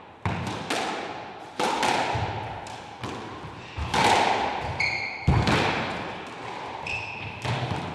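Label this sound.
squash ball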